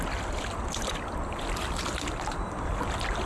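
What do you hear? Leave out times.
Kayak paddles dipping into the river, with irregular small splashes and drips of water off the blades, over a low steady rumble.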